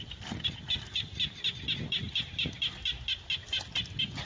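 A high, evenly repeated chirping, about four chirps a second, from a small calling animal, stopping shortly before the end, over low, irregular splashing and squelching of wet mud. Near the end comes a short vocal exclamation, the loudest sound.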